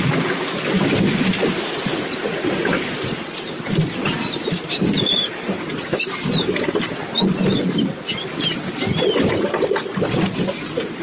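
Water slapping and splashing against the hull of a small boat on choppy sea, with a run of short, high chirping squeaks through the middle.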